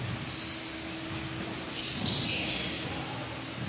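Indoor basketball game on a hardwood court: the ball bouncing and players' sneakers squeaking in short high bursts now and then, echoing in a large gym hall.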